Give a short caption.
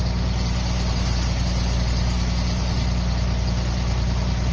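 Truck engine running steadily at highway cruising speed, a constant low drone mixed with tyre and road noise, heard from inside the cab.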